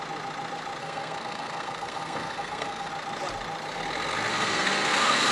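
Renault hatchback's engine running at idle close by, then the car pulls away past the microphone, its engine and tyre noise swelling near the end.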